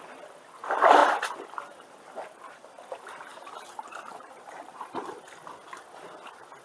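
Sea water lapping and washing against shoreline rocks, faint, with one louder wash about half a second in.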